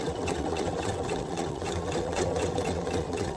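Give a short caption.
Electric household sewing machine running steadily, its needle stitching a seam through trouser fabric in a fast, even rhythm.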